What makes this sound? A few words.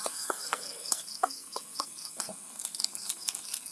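frying food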